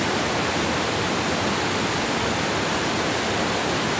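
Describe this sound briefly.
River water rushing steadily over and around boulders, an even unbroken roar of flowing water.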